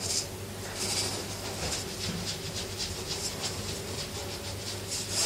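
Soft scratchy rustling, in short faint patches, as cloth hand puppets are moved and handled, over a low steady hum.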